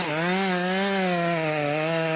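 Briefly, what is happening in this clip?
Two-stroke chainsaw running at high revs as it cuts into the trunk of a large notched tree, its pitch dipping and recovering again and again as the chain loads in the wood.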